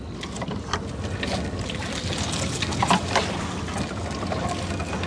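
Gill net being hauled over the side of a small boat: water trickling off the net, with a few light knocks and clicks, over a steady low hum.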